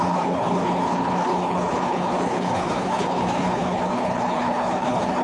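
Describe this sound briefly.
Detroit Diesel 6V71N two-stroke V6 diesel of a GM New Look bus running steadily under way, heard from inside the cabin: a steady drone with a high whine above it.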